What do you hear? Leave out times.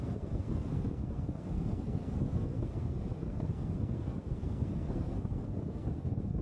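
Steady wind and road noise of a car driving at speed, with wind buffeting the microphone as a constant low rumble.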